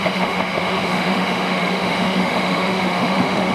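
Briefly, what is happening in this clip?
Class 59 diesel locomotive drawing near.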